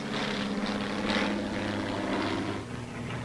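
Steady drone of an early propeller aeroplane's engine, a low even hum that dips slightly about two and a half seconds in.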